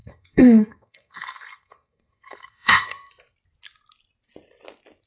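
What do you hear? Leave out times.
Close-up mouth sounds of a person chewing chicken-filled crepes (blini): sparse small wet clicks and smacks.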